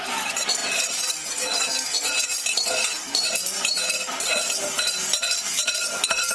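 A metal utensil clinking and scraping against a mixing bowl while baking, many quick clinks with brief ringing.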